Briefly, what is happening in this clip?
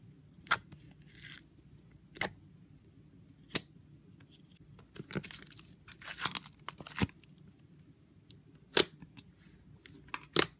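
Hands squishing, stretching and poking slime.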